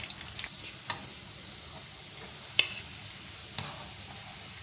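Breaded chicken sticks deep-frying in oil in a karahi: a steady sizzle of bubbling oil, with a few sharp clicks, the loudest near the middle, as a metal slotted spoon turns them against the pan.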